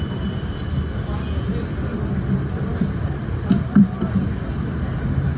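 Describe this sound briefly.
Meeting-room ambience.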